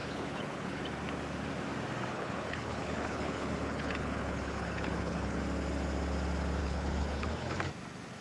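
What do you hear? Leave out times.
An engine running.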